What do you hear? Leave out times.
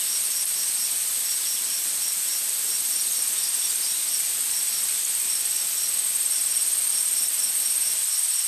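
Insects calling in a steady chorus.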